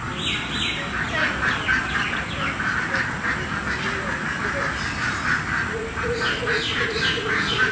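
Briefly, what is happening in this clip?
Birds calling: a busy run of many short, rapidly repeated calls.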